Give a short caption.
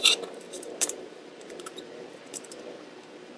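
Stiff paper dial face crackling and clicking as it is pressed by hand into the metal rim of a kitchen scale: a string of sharp, irregular clicks and crinkles.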